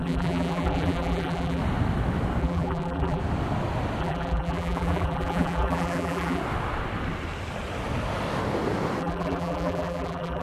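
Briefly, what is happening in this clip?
Small sea waves breaking and washing up a shingle beach.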